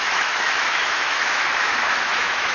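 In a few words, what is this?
applause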